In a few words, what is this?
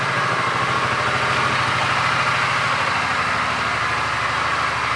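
motorcycle engine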